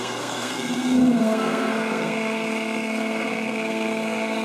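Metal lathe running with a steady motor and gear hum while facing off the end of a steel sleeve on a rifle barrel. About a second in, the pitch steps up and the sound gets a little louder, then holds steady.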